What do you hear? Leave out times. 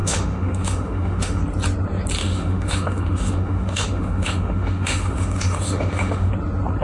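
Close-up food-handling and eating sounds: irregular clicks and crackles of plastic-gloved hands picking through boiled shrimp and corn in a plastic bowl, over a steady low hum.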